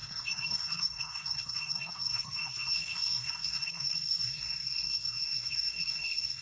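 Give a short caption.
Steady, high-pitched insect drone in several thin, unbroken tones, over a faint low rumble.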